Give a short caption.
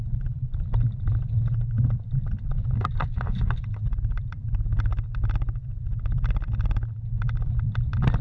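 A vehicle driving over a rough dirt and rock trail, heard from inside the cab: a steady low rumble of engine and tyres, broken by frequent short knocks and rattles as it goes over bumps.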